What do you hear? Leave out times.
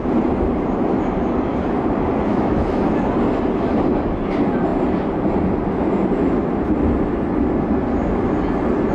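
Moscow Metro train running through the tunnel between stations, heard from inside the passenger car: a loud, steady rumble of wheels and running gear on the rails, with a few faint clicks.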